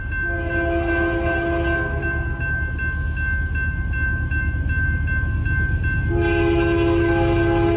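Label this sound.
train horn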